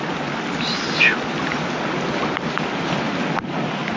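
Steady light rain falling, with a few sharp taps, the loudest about three and a half seconds in.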